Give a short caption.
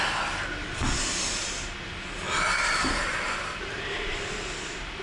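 A woman breathing audibly and forcefully through her nose while flowing through yoga poses.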